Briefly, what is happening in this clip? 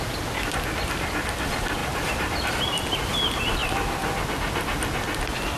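A dog panting rapidly and steadily while it walks at heel.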